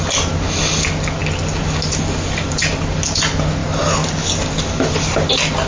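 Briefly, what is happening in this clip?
A person eating from a bowl with a spoon: chewing, with scattered short clicks of the spoon against the bowl.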